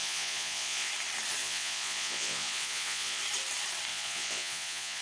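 Grated radish and radish greens sizzling in hot oil in a metal kadhai, stirred and turned over with a metal spatula; a steady sizzle.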